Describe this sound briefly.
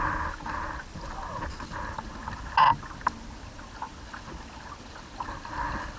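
Water lapping and splashing against a Laser sailing dinghy's hull, on and off.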